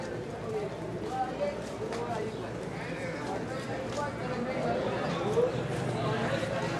Santiago de Cuba, calle Jose Maria Heredia
street corner near the market place
December 2003